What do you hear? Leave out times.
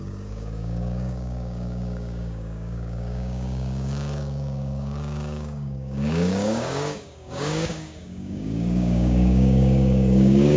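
Engine of an off-road 4x4 revving hard over and over, its pitch climbing and falling, with a few sharp knocks.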